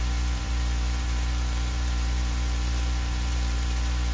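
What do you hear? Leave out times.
Steady electrical mains hum with its overtones and a hiss underneath, from the sound system's audio line.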